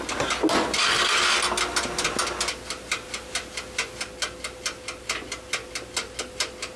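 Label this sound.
oven timer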